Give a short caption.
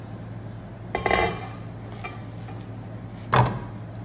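A plastic spatula clatters, knocks and scrapes against a non-stick frying pan as a date flatbread is worked and turned.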